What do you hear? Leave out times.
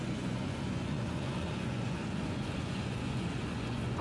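Claas Jaguar 970 forage harvester's MAN V8 engine running steadily under load while chopping, together with the tractor pulling the trailer alongside: a steady low drone with no changes.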